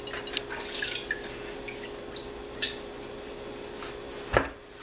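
Small wet clicks and ticks from raw turkey wings being handled in a glass baking dish, with one sharp thud about four and a half seconds in as a wing is set down in the dish, over a steady hum.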